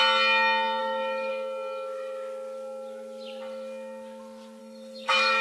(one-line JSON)
{"title": "Croatia, Istria, dogs terrorised by the church bell sound - sound attack", "date": "2009-07-08 15:36:00", "description": "children playing, dogs kept in cages near the church bell tower start barking a few seconds BEFORE the torturing sound beggins(many times per day, every day);loud sound of the bell, squeaking of dogs; we started recording the children, the rest startled us.", "latitude": "45.36", "longitude": "13.93", "timezone": "Europe/Zagreb"}